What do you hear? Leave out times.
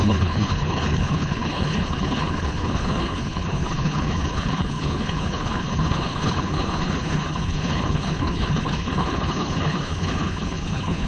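Triumph motorcycle engine running steadily under way, with wind rushing over the helmet-mounted microphone.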